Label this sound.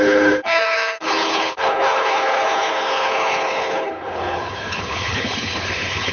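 train horn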